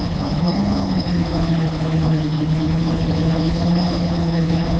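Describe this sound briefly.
Blade 350 QX3 quadcopter's motors and propellers running, heard from the GoPro on board.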